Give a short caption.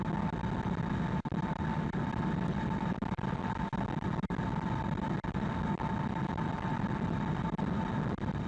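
Steady road and tyre noise of a 2020 Hyundai Ioniq Electric cruising at expressway speed, heard from inside the cabin. A steady whine sits over the low rumble.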